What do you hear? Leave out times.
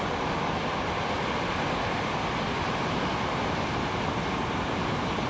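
Steady wash of breaking ocean surf, with wind noise on the microphone.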